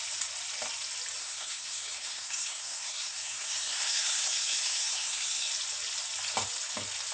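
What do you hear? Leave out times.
Fish pieces shallow-frying in hot oil in a non-stick pan.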